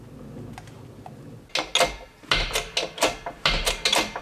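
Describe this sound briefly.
Homemade hydraulic press straightening a bent Argo wheel axle on roller supports.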